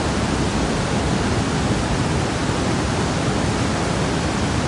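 Large waterfall, the Great Falls of the Passaic River, pouring into a rock gorge: a steady, even rush of water.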